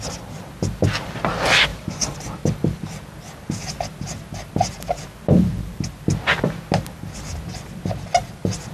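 Marker pen writing on a white board: a run of short, uneven scratching strokes as words are written out, with a longer stroke about one and a half seconds in.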